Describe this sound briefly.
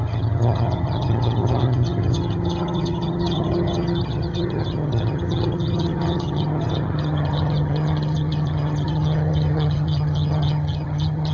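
Robin nestlings begging for food.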